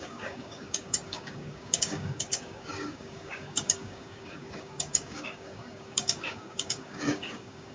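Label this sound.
computer mouse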